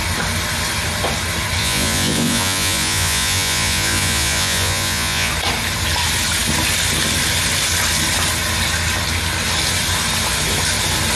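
Bathroom tap running steadily into the sink after a shave, with a few faint knocks about one and a half, two and a half and five and a half seconds in.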